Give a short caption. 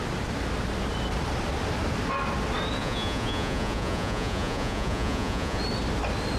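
Steady outdoor background hiss.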